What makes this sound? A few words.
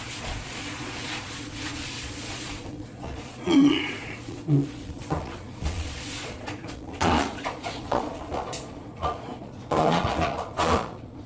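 step ladder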